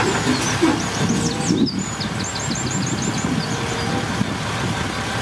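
Dump truck's engine running with its tipper raised while a load of dirt slides out of the back: a low, uneven rumble. Birds chirp in quick runs of high notes over it.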